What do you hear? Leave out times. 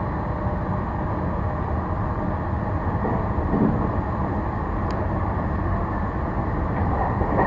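Meitetsu electric train running between stations.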